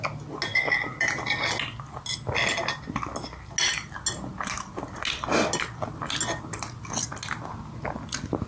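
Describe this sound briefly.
Close-up chewing and crunching of mouthfuls of food, including fresh lettuce and herbs, with many small crackly bites throughout.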